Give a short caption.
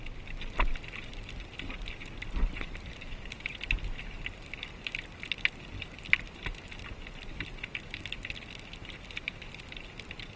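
Underwater ambient sound picked up by a submerged action camera: a constant crackle of fine, dense clicks, with a few dull low thumps.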